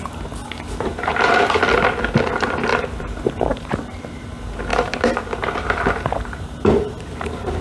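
A person picking up and drinking from a large insulated tumbler: soft handling and rustling noise with small clicks, and a knock about six and a half seconds in.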